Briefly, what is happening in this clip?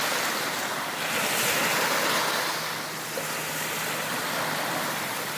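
Small surf breaking and washing up a sandy beach.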